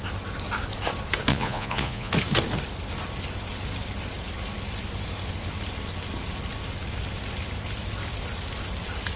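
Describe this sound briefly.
Garden hose water running steadily into a kiddie pool.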